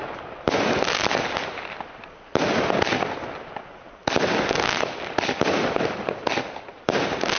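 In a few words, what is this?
firework battery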